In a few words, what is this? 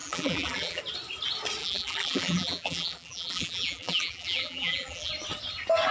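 bird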